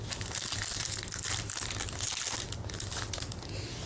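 A trading-card pack wrapper being torn open and crinkled by hand, in a string of crackling rustles, loudest a little before and a little after the two-second mark.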